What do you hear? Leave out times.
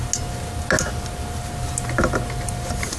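Irregular light clicks and taps of metal parts as an M12×1.5 shop-air adapter on its hose is threaded by hand into the ICP sensor port of a Ford 6.0L Powerstroke diesel engine.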